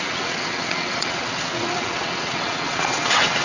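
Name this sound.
insects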